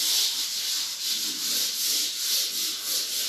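Chalkboard duster being rubbed back and forth across a blackboard, a dry rubbing hiss that swells with each stroke, about two strokes a second; it stops just before the end.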